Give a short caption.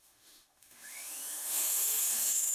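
A Foredom flex-shaft rotary carver with an abrasive bit spins against the wood, grinding and sanding it, its motor whining steadily under a gritty rasping.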